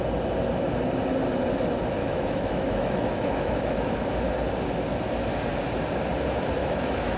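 Steady, even rushing noise of rain and city traffic on wet roads below, a low hum with no distinct events.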